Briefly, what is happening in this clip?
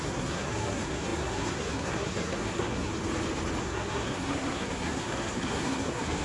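Bizon Z056 Super combine harvester running steadily under load while cutting wheat, heard from the operator's seat. Its diesel engine and threshing machinery make a loud, constant noise with a steady tone running through it.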